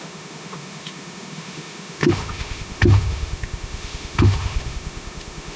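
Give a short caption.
Catfish clonk (wooden kwakhout) struck into the lake surface.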